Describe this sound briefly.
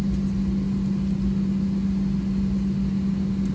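Airbus A320's IAE V2500 turbofan engines running at taxi idle, heard inside the cabin: a steady drone with a strong low hum and a fainter higher tone over a low rumble.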